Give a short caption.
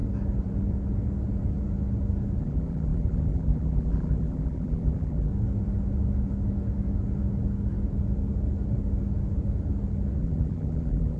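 Steady low rumble of a container ship's engine and machinery heard from aboard, with a constant unchanging hum.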